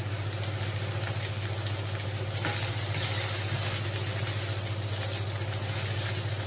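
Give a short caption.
Pork slices and a splash of wine sizzling in a frying pan while being stirred with a wooden spoon, with a steady low hum underneath.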